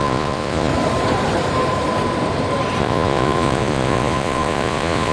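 Steady machinery noise of a robotic car-body assembly line, with a steady whine held through it.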